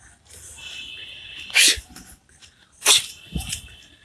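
An Indian street dog sneezing: two short, sharp sneezes about a second and a half apart, the second followed by a smaller snort.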